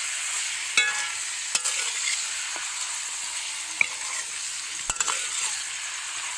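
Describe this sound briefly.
Chicken pieces frying with a steady sizzle in a metal pan while a steel spoon stirs them. The spoon scrapes the pan and knocks against it in several sharp clicks. The sizzle grows gradually quieter.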